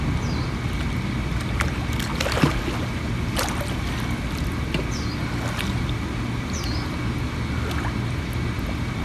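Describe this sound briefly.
Pool water splashing and dripping as a swimmer comes up out of a handstand and moves in the water, over a steady low rumble.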